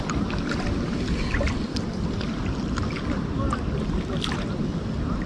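Strong wind buffeting the microphone in a steady low rumble, with scattered faint ticks of small waves lapping at the bank.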